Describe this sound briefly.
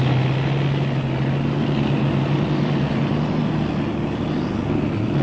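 Heavy vehicle engine of landfill machinery running steadily, a low hum under a noisy rush.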